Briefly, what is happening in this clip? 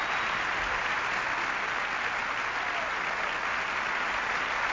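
Large audience applauding steadily.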